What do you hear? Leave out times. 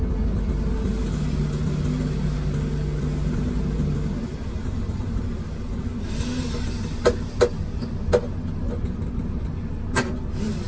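Komatsu PC210 excavator's diesel engine running steadily, heard from inside the cab.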